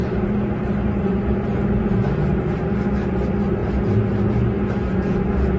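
Paintbrush stroking acrylic paint back and forth on a stretched canvas, a soft irregular scratching, over a steady low hum.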